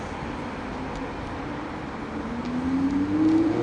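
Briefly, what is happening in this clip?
Lamborghini Huracán's V10 engine accelerating in city traffic.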